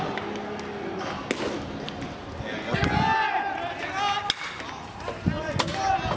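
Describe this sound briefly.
Baseball game sounds.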